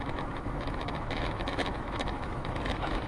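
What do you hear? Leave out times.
Dashcam audio inside a car on a wet highway: steady, loud road and wind noise.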